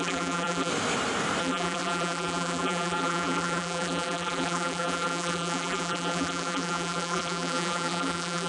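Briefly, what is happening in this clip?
Running pyrolysis plant machinery: a steady, loud industrial drone and hiss with a constant high whine through it.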